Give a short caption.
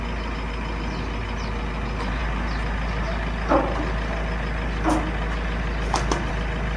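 Steady engine-like hum made of many steady tones.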